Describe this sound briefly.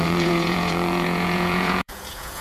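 Rally car engines at full throttle on a gravel stage. A Volvo 240 accelerates hard to a high, steady note.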